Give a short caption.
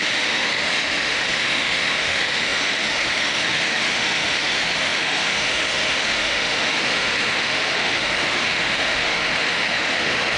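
Homemade band sawmill running, its band blade sawing lengthwise through a mahogany log with a steady, loud mechanical noise.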